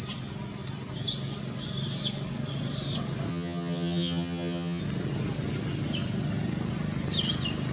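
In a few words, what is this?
rumble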